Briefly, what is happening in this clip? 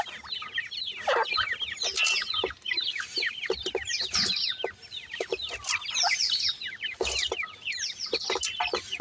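Grey francolin chicks peeping continuously: many quick, high chirps that fall in pitch and overlap, with scattered sharp clicks among them.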